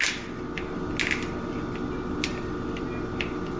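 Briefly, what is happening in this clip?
Kitchen scissors snipping into a hard raw lobster tail shell: a few sharp crunching snips.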